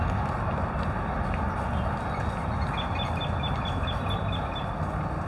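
Steady low outdoor background rumble. About two and a half seconds in, a bird gives a quick run of about ten short, high notes lasting about two seconds.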